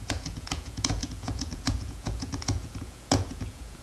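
Quick, irregular small clicks and taps of plastic and metal as a flash unit is screwed onto the end of a Lomomatic 110 film camera, with one sharper click about three seconds in.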